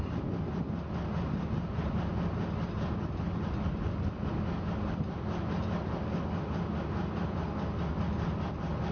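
Heavy diesel machinery running steadily: a constant low engine drone under a broad rumble, with no change in load or speed.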